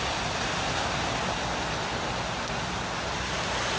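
Steady rushing wash of ocean surf on a cobble beach, with wind on the microphone.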